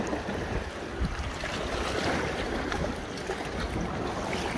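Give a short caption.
Sea water washing and lapping against the rocks of a stone breakwater as a steady hiss, with some wind rumbling on the microphone.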